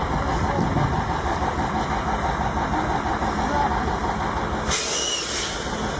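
Heavy truck diesel engine running steadily as a six-wheel tow truck strains on a cable, with men's voices faintly over it. A high hiss joins about four and a half seconds in.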